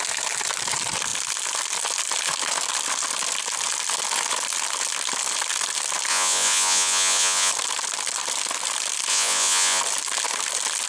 Soundscapes > Nature
Strong Brunz Stream Waterfall
creek, river, stream, Water, waterstream